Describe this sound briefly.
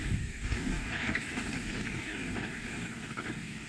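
Wind rushing over the camera microphone and mountain bike tyres rolling fast over a dry dirt trail.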